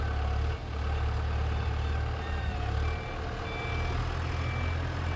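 Wolf WL200 compact wheel loader's diesel engine running steadily as it moves a wrecked derby car. From about three seconds in, a reversing alarm beeps at an even pace.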